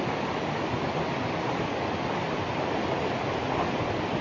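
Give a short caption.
Steady rushing of a rocky stream running over small rapids.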